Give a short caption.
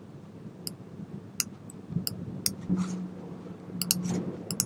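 Computer mouse clicks.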